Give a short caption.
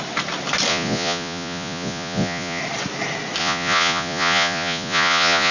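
Candy-coated chocolates clicking and rattling against a small candy tin as a child picks them out, in a few short bursts of light clicks.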